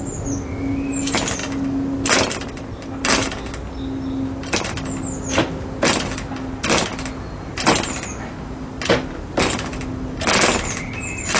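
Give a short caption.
AM 15 model aircraft diesel engine being started by flicking its propeller by hand: about a dozen sharp clicks.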